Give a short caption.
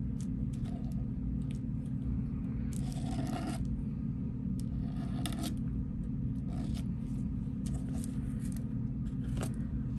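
Metal palette knife scraping modeling paste across a plastic stencil: faint, scattered short scrapes and taps.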